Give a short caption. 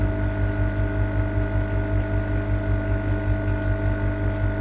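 Steady electrical hum of running aquarium equipment.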